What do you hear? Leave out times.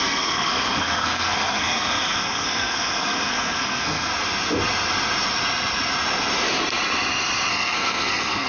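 BRS12 multi-fuel stove burner running with a steady hiss. It starts unevenly.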